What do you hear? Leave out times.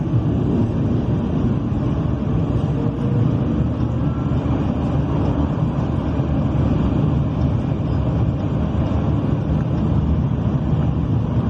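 Sheffield Supertram tram running along the track, heard from inside the car as a steady low rumble.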